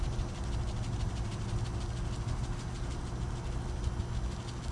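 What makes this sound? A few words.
rumble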